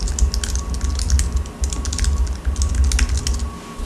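Rapid, irregular keystrokes on a computer keyboard, typed in short runs, over a faint low rumble.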